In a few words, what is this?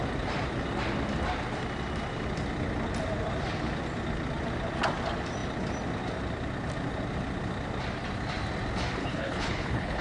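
vehicle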